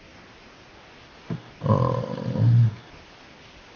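A man's low, drawn-out 'oh', lasting about a second and coming about two seconds in, over quiet room tone; a short click comes just before it.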